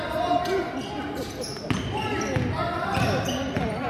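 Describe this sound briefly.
Basketball bouncing on a hardwood gym floor during play, with players and spectators shouting in a large gym.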